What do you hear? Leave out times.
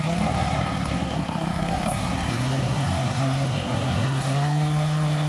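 Off-road go-kart's engine revving up and falling back again and again as it is driven.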